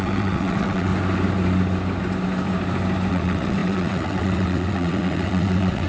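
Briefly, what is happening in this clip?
Rice combine harvester at work: its diesel engine runs steadily with a low, even hum under the broad noise of the cutter and threshing drum.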